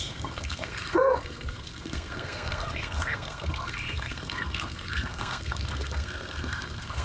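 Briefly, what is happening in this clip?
Backyard ducks and chickens calling.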